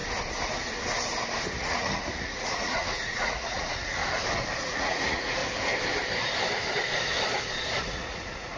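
Electric commuter train running past close by at speed: steady wheel and track rumble with the rhythmic clack of the wheels over rail joints. The noise eases off about eight seconds in as the last cars pass and draw away.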